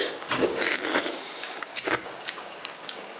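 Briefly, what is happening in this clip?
Two people eating hot sea bream and seaweed soup: slurping it from bowls and chewing, in repeated short bursts, with the occasional click of wooden spoons and chopsticks on the bowls.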